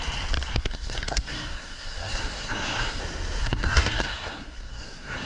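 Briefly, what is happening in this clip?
Water splashing and sloshing around a surfboard as a surfer paddles through choppy surf.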